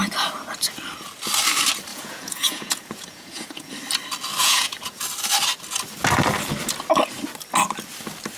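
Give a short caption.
A person biting into and chewing a crisp red apple close to the microphone: irregular crunches with wet chewing between them.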